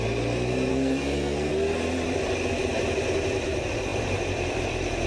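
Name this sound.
motorcycle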